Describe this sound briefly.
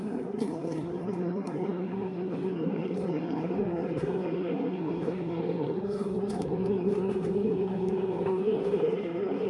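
6x6 Unimog truck driving on the trail, its engine and drivetrain running steadily and slowly getting louder, with small scattered clicks.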